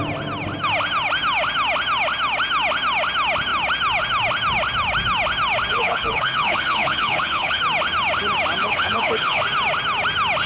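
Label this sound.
siren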